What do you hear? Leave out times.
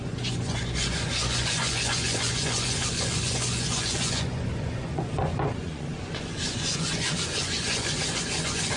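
Truffles being rolled by hand through cocoa powder in a stainless steel tray.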